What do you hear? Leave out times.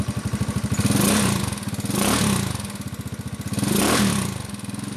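Yamaha Mio scooter's single-cylinder four-stroke engine, bored out with a 59 mm block and breathing through an Apido aftermarket exhaust, idling and being blipped on the throttle.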